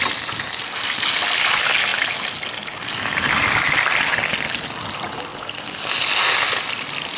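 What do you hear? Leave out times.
Whole fish deep-frying in a pan of hot oil.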